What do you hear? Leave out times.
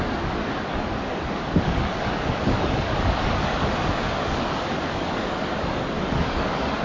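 Small surf breaking and washing up a sandy beach.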